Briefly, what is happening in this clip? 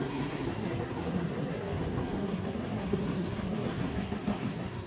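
Freight train rolling past with a steady rumble and clatter of wheels on rail.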